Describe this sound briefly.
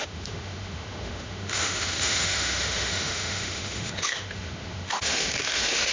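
Close-up handling sounds: plastic-wrapped sachets rustling and crinkling as they are packed into a plastic organizer, with scattered sharp taps and clicks of hard plastic cases.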